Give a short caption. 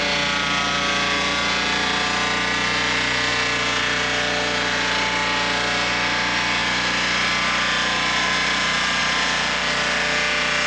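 Turbosawmill swingblade portable sawmill running, its engine droning steadily with the circular blade spinning.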